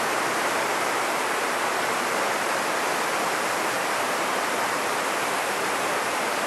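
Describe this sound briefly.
Buna river water rushing steadily, a constant even hiss.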